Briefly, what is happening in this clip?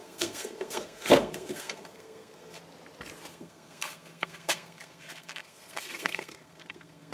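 Scattered clicks, knocks and rustling of someone climbing into a car's driver seat with a handheld camera.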